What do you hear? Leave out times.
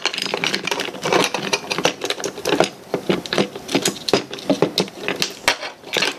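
Plastic housing and internal parts of a Makita DHR202 cordless rotary hammer being handled as the wiring harness, trigger switch and brush holder are pulled out: a run of irregular clicks, knocks and rattles of plastic parts and wires, with light rustling between them.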